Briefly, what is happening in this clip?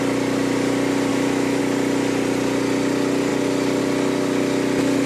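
Frontier portable band sawmill running steadily, its engine holding a constant pitch as the band blade cuts through a white oak log.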